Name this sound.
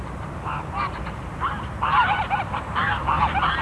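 goose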